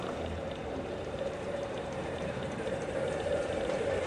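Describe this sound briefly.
A 1/8-scale ridable model train running along its track as it approaches, with a steady running noise that grows gradually louder.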